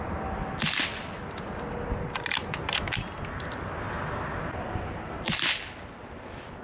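Henry Golden Boy .22 LR lever-action rifle firing low-noise CCI Quiet rounds: two sharp shots about four and a half seconds apart. Between the shots comes a quick run of metallic clicks as the lever is worked to chamber the next round.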